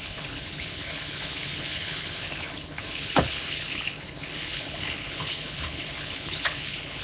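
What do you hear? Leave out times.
A fizz bomb fizzing as it dissolves in a bowl of water, with hands swishing and dabbling in the water to break it open. A few sharp small knocks stand out.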